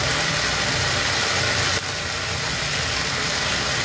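String beans sizzling in soy sauce in a frying pan: a steady hiss with a faint low hum underneath, dipping slightly about halfway through.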